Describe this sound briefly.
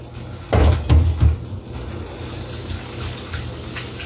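Kitchen clatter with no speech.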